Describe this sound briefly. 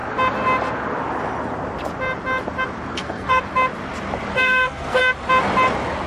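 A car horn sounding in short, repeated beeps, in several groups, over steady traffic noise.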